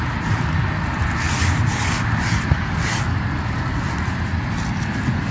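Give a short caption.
A hand rubbing flour over the carved face of a fallen headstone: soft brushing strokes over a low, steady rumble.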